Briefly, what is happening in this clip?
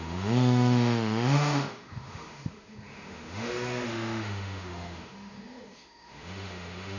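Small brushed DC motor spinning a plastic propeller on a homemade propeller-driven RC car, speeding up and slowing down in three bursts. Its hum rises and falls in pitch each time, and the first burst is the loudest.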